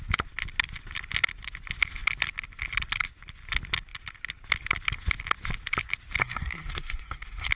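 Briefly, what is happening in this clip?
Mountain bike descending a rough, rocky forest trail, heard from a handlebar-mounted camera: continuous irregular rattling and clattering of the bike over rocks and roots, over a low rumble of wind on the microphone.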